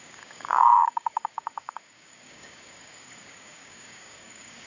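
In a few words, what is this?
dove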